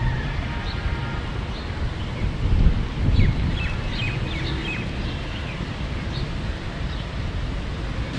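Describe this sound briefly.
Birds chirping in quick, short calls in two spells, over a steady low, uneven outdoor rumble.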